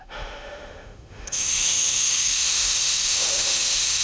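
Air hissing steadily out of the valve of a Nimbus Oracle mountain unicycle's tyre as the pressure is let down. It starts about one and a half seconds in and cuts off suddenly.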